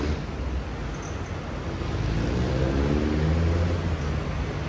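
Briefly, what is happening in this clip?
Steady road traffic on a busy multi-lane city street: car engines and tyre noise, with engine notes sweeping in pitch as vehicles pass.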